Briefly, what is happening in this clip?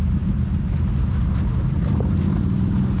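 ATV engine running at trail speed, revving up several times.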